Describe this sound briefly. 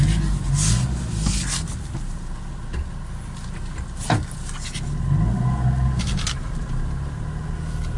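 A vehicle driving slowly over a dirt road, heard from inside its cabin: a steady low rumble of engine and tyres.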